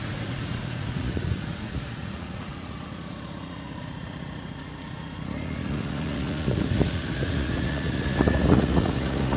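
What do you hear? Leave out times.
A vehicle's engine running while driving, its pitch slowly rising and falling.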